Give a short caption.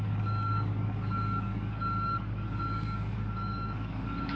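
John Deere compact excavator's diesel engine running steadily.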